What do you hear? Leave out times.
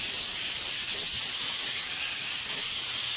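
Steady high-pitched hiss of the vacuum former's cooling air blowing onto the freshly formed hot plastic sheet, cooling it after forming.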